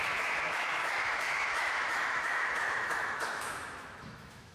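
Spectators applauding a won point in a table tennis match, the clapping dying away near the end.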